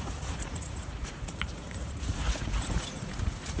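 Footsteps on grass with light scattered rustling and crackling, over a low rumble of wind on the microphone.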